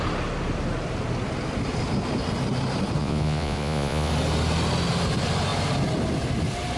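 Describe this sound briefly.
Road traffic and wind on the microphone from a moving bicycle.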